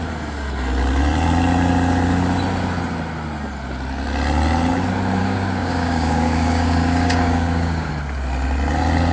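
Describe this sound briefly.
Caterpillar D6R XL crawler bulldozer's diesel engine running under varying load as the dozer works the dirt.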